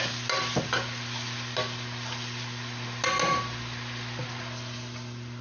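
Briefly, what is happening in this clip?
Chopped white and green onions frying in a metal pot, a soft sizzle under the clicks and scrapes of a metal spoon stirring against the pot.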